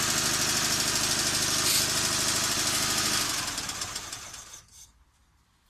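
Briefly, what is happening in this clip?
The AC Model 70's Steyr-Puch flat-twin engine idling a little fast on a sticking throttle.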